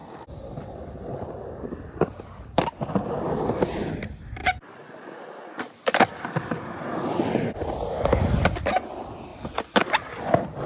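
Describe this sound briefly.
Skateboard wheels rolling on concrete, with many sharp clacks from the board popping and landing on concrete ramps and ledges. The rolling noise changes abruptly several times as the clips change.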